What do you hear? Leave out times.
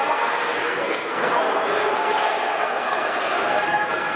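Ice hockey rink sound during play: spectators' voices echoing in the arena, with scattered knocks of sticks, puck and boards.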